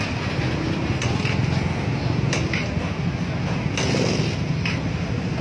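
Steady din of stalled traffic, motorcycle and truck engines idling, with a few short knocks along the way.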